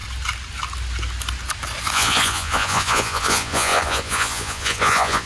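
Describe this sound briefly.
Cardboard toy-box packaging being handled: a fingernail picking and peeling at the tape on the box end.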